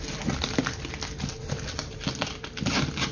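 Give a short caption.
White plastic courier mailer bag crinkling and rustling in a quick, irregular run of crackles as it is handled and cut open with scissors.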